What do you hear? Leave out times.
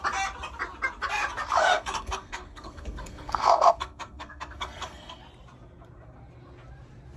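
Chickens clucking rapidly.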